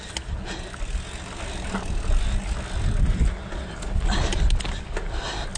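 Hardtail mountain bike rolling downhill on dirt single track: tyre noise over dirt and rocks, with a run of sharp clicks and rattles from the bike over bumps, mostly in the second half. Wind rumbles on the microphone throughout.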